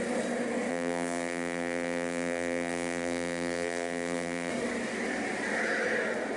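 Narion 42V cordless leaf blower running steadily at full blast, blowing fallen leaves.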